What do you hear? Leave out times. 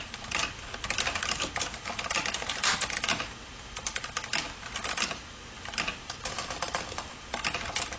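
Typing on a Cooler Master CMStorm Novatouch TKL keyboard with Topre hybrid capacitive switches of 45 g uniform weighting. A steady run of keystrokes with a few short pauses, and a couple of louder key hits.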